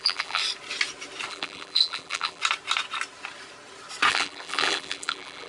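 Plastic toy boat hull and its small gear parts being handled, giving scattered light clicks and taps, with two louder knocks about four seconds in as the hull is set down on a mat.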